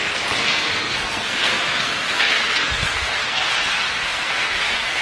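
Steady rushing, water-like noise inside a long rock tunnel, swelling slightly about once a second, with one low thud about two and a half seconds in.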